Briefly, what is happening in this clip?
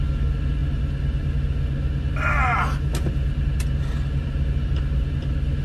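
Semi-truck diesel engine idling, a steady low rumble heard inside the cab.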